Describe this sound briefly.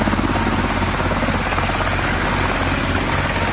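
Mi-26 heavy-lift helicopter running on the ground, its twin turboshaft engines and eight-blade main rotor turning. A low rhythmic rotor beat sits under steady turbine noise.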